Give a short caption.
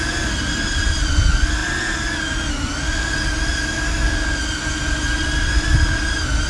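FPV quadcopter's brushless motors spinning small 3-inch five-bladed propellers, a steady high-pitched whine that wavers slightly as the drone holds a hover.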